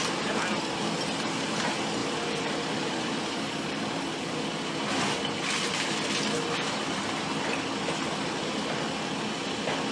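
Heavy demolition equipment running steadily, its engine a constant hum, with a few brief crunches of the house being torn down about four and a half to five and a half seconds in.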